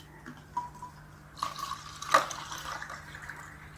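Liquid poured from a glass bottle into a plastic cup: a faint trickle that starts about one and a half seconds in, with one small click partway through.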